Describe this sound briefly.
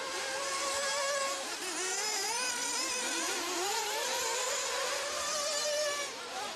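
Several 1/8-scale nitro RC buggies' small two-stroke glow engines running at high revs, overlapping, their pitch rising and falling constantly as the cars accelerate and brake around the track.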